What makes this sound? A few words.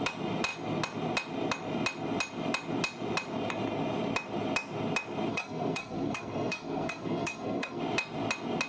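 hammer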